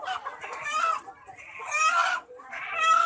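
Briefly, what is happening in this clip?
Chickens clucking and squawking in a run of calls.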